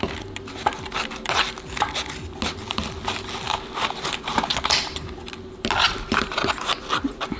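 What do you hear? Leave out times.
A Furby toy being cut apart, a run of irregular snips, clicks and crinkles as the blade works through its fur and inner parts, which are very hard to cut. A faint steady hum runs underneath.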